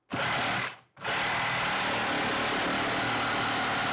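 DeWalt XR compact brushless reciprocating saw with a Milwaukee Torch carbide-tooth blade cutting 1-inch black steel pipe. It runs for half a second and stops briefly, then from about a second in runs steadily and loudly as the blade saws through the steel.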